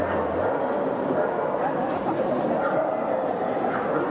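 Many dogs yelping, barking and whining at once in a crowded show hall, a dense and continuous chorus of overlapping calls, with people talking underneath.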